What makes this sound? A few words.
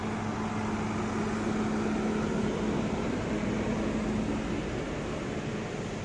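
train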